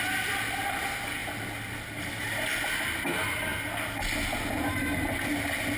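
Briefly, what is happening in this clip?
Ice hockey play on the rink.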